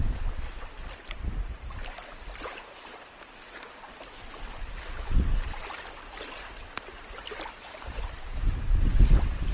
Most Kolejowy, Nadbrzeżna, Gorzów Wielkopolski, Polska - North riverside of Warta under the railway bride.
North riverside of Warta under the railway bride. The recording comes from a sound walk around the railway locations. Sound captured with ZOOM H1.